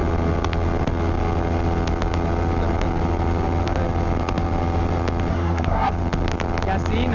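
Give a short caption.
Sport motorcycle's engine running at steady high revs at highway speed, heard from the rider's seat with wind rushing past the microphone. The engine note holds steady for long stretches and shifts a few times.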